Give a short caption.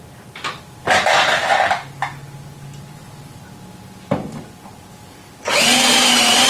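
Cordless drill driving screws into a steel truck-bed cross member: a few short bursts of the motor.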